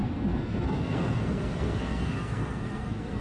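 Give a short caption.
NJ Transit bilevel commuter coaches rolling past the platform: a steady rumble of steel wheels on the rails with irregular clatter.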